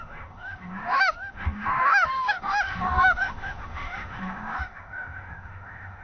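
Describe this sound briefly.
A flock of geese honking overhead.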